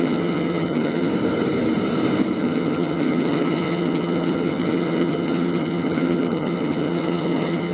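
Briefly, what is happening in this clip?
Propane-fired foundry furnace burner running with a loud, steady rushing noise.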